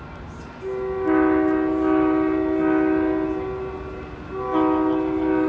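Approaching commuter-train locomotive sounding its multi-note air horn: a chord of several steady notes, one long blast of about three seconds starting about a second in, then after a short break a second blast near the end.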